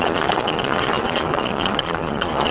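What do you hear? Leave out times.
Steady road and wind noise inside a moving car whose back window is broken, loud for a car cabin, with small rattles and clicks.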